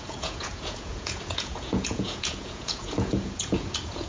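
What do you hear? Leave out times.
Close-miked chewing and wet mouth sounds of someone eating pav bhaji (soft bread and mashed vegetable curry) with her fingers: many small smacks and clicks.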